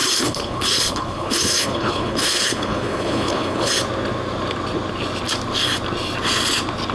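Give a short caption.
A man slurping spaghetti: about seven short, hissing slurps, spread over the first three quarters.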